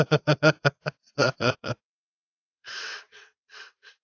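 A person laughing in a quick run of short "ha"s over the first two seconds. Near the end come three breathy gasps, the first the longest.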